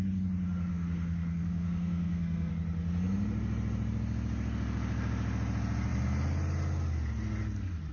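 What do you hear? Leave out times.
Ford F-150 pickup's engine working as the truck crawls over rough off-road ground.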